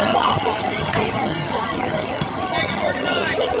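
A soccer ball struck once with a sharp thud about a second in, over scattered voices on the sideline.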